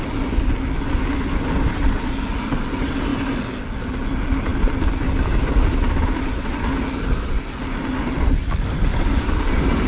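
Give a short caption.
Mountain bike descending a dirt singletrack: wind rushing over the camera microphone, with the knobby tyres rolling and rattling over the dirt.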